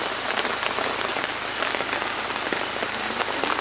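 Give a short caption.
Heavy rain falling steadily, a dense, even patter of countless drops.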